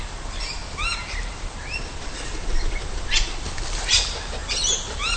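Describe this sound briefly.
Birds chirping in short repeated calls.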